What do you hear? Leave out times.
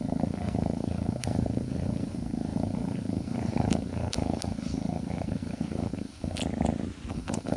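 Grey kitten purring continuously and close up, the purr swelling and easing with its breathing, with a few faint sharp clicks over it.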